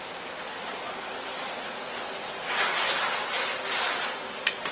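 Steady hiss of commercial kitchen ventilation. About two and a half seconds in, sauce is poured from a small copper saucepan, a short rush lasting under two seconds, and a single sharp click follows near the end.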